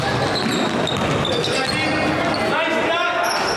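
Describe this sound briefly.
Live basketball game sound in a gymnasium: a basketball bouncing on the court floor, with indistinct voices of players and spectators echoing in the hall.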